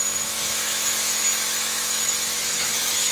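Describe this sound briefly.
Air-fed gravity spray gun hissing steadily as it sprays paint, with a steady low hum underneath.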